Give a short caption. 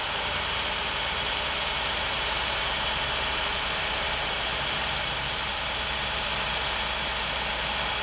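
Crane truck's engine running steadily as the boom hoists a sign.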